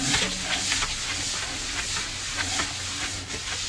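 A cloth rubbing back and forth over the steel table top of an Excalibur scroll saw, a soft scrubbing hiss of quick strokes, as the plate is cleaned with Windex.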